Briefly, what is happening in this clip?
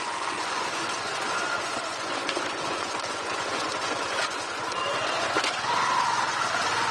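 Yamaha FZ16's single-cylinder engine running at highway speed, mixed with steady wind and road noise.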